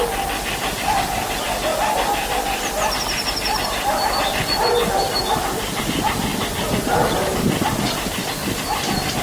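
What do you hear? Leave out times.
German shepherd dog panting, with short whining and whimpering sounds.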